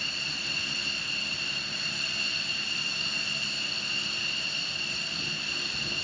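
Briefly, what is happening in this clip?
Aircraft turbine engines running at idle: a steady high-pitched whine over a constant rushing noise.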